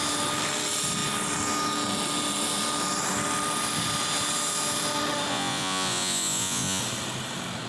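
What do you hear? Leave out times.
Align T-Rex 500 electric RC helicopter's motor and rotor whine.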